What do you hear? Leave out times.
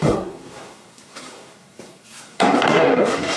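Knocks and rustling as the sanding belt on a belt grinder is changed for a coarser one pulled from a wall rack, with no motor running.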